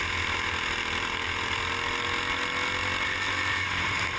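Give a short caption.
Racing kart engine running hard on board, its pitch rising and falling again and again as it accelerates down the straights and lifts for the turns.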